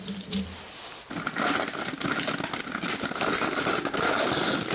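Fingers rummaging in a tube of Lay's crisps, the crisps rustling and clicking against the clear plastic inner sleeve of the canister, close to the microphone. The rustling starts about one and a half seconds in and goes on as a dense run of small crackles.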